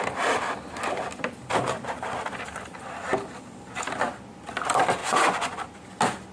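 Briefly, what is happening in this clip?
Clear plastic blister pack and its cardboard backing card being handled and pried apart by hand: irregular clicks, taps and crinkling of the plastic.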